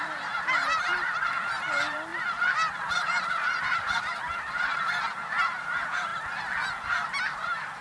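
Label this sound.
geese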